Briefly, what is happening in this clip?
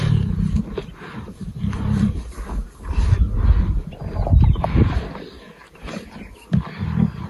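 Lionesses growling as they feed together on a warthog kill, in irregular short low rumbles.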